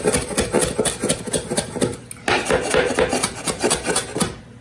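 Kitchen knife chopping fresh parsley on a bamboo cutting board: a fast run of blade knocks on the wood, then fewer, louder strikes from about halfway, with a short pause near the end.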